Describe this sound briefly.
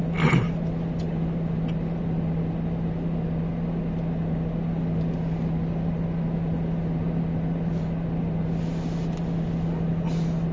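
Steady low drone inside a car cabin, held at one pitch, with a few faint brief rustles and clicks.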